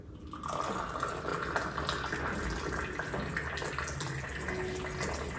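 Tea poured in a long stream from a metal teapot held high above a small glass, splashing steadily into it; the pour begins about half a second in.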